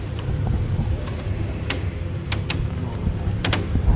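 Open cable-lift basket descending a volcano's rock shaft: a steady low hum with a handful of sharp metallic clicks at irregular intervals.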